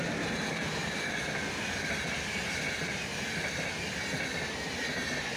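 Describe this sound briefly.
ÖBB EuroCity passenger train, an electric locomotive hauling coaches, passing through a station.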